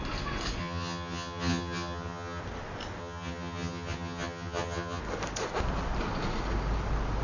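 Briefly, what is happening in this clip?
Ice clinking in a glass of iced coffee.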